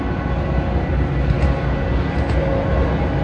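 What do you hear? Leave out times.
Metra bilevel commuter coaches rolling past, a steady rumble of steel wheels on the rails with a faint high whine and a couple of light clicks.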